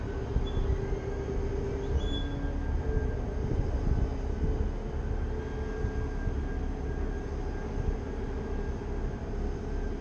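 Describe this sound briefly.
Heavy diesel engine running steadily with a droning whine over it, from the crane truck working the tree removal.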